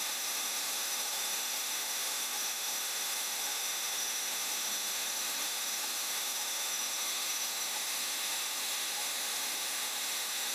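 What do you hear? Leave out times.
Electric drill running steadily at speed, spinning a cork fishing float on its rod while a strip of sandpaper is held against the turning cork, a constant high whine with the hiss of sanding.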